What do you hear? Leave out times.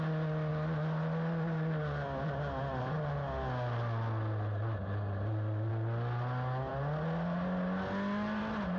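Onboard sound of a Crawford FL-15 open-wheel race car's engine at speed on track.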